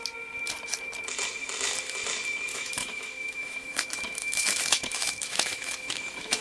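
Close rustling and crinkling handling noise with many scattered clicks, busier and louder in the second half, over a steady high tone.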